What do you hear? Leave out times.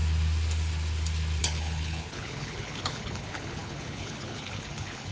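Noodles and cabbage sizzling in a frying pan.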